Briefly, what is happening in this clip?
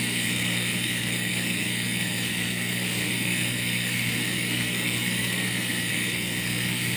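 Single-engine light aircraft's piston engine and propeller running steadily in flight, heard from inside the cabin as a constant low hum with a wash of engine and wind noise.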